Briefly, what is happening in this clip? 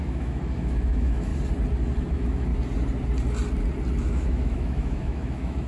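Steady low rumble of a car engine idling.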